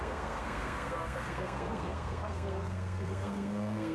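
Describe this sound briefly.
Road traffic noise.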